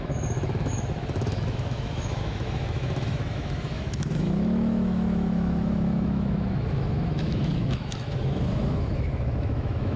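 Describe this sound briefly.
Steady low rumble of wind and road noise from riding an e-bike through street traffic.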